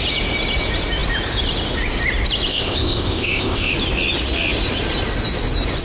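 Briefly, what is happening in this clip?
Several small forest songbirds chirping and trilling over a steady low background rumble.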